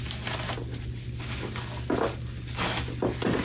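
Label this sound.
plastic bag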